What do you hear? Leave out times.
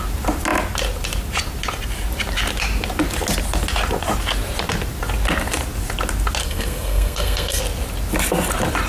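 Hard plastic Mrs. Potato Head parts clicking and tapping as they are pulled out of and pushed into the holes of the plastic potato body.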